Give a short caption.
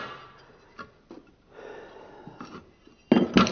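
Metal hand tools and a circular saw's steel base plate clinking and clattering on a workbench as they are handled and set down.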